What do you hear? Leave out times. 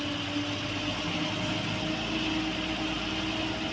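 Traffic in a jam: vehicle engines idling and crawling.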